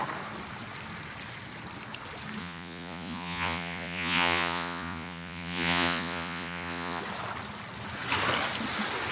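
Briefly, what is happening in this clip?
Small sea waves washing in over a pebble shore.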